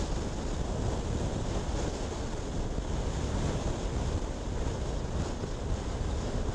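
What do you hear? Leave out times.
Steady, heavy wind buffeting on an action-camera microphone on a motorcycle cruising at freeway speed, with the Honda CBR650F's inline-four engine and the tyres running underneath.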